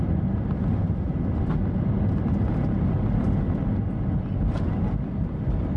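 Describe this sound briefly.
Cabin noise of an Airbus A320 rolling along the runway after landing: a steady deep rumble from the engines and wheels, with a few light knocks and rattles.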